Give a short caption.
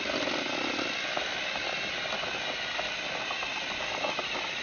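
Battery-powered TrackMaster motorized toy trains whirring steadily as they run along plastic track.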